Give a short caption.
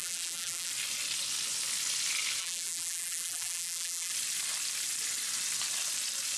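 Ribeye steak frying in a skillet of melted butter and garlic, a steady loud sizzle.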